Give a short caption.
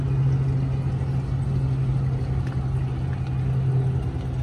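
A steady, low machine hum with no change in pitch, like a running motor.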